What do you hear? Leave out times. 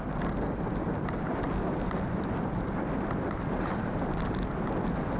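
Bicycle rolling fast along a leaf-strewn dirt trail, heard from a camera on the bike: steady tyre rumble and wind on the microphone, with occasional knocks and rattles as it hits bumps.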